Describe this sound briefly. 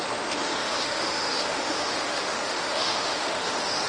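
Swallows calling: many short, high chirps in quick succession, over a steady background noise.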